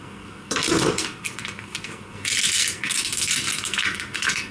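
Hands fitting a plastic zip tie around a cable in corrugated conduit. There is a knock about half a second in, then a couple of seconds of rapid plastic clicking and rattling.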